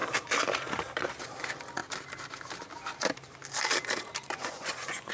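Foil wrapper being peeled off a block of cream cheese taken from its cardboard carton: irregular crinkling and rustling, with a few sharper crackles near the start and again about three to three and a half seconds in.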